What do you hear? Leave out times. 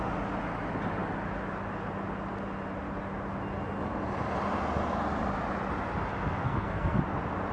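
Outdoor street ambience: a steady hum of road traffic with a low engine drone underneath.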